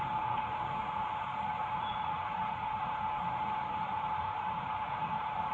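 Steady, even hiss with a thin constant tone underneath it, and no distinct events.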